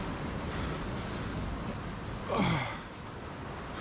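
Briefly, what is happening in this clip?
Ocean swell washing against the base of a rock cliff, a steady rushing noise with wind on the microphone.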